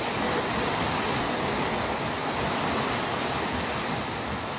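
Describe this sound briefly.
Small waves of a calm sea washing ashore.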